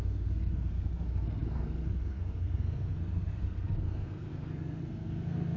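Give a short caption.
Heavy diesel engines running: a Komatsu PC200 hydraulic excavator working as it loads dump trucks, mixed with a dump truck's engine.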